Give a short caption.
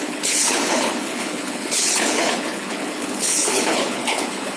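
Flow packing machine with a counting feeder running.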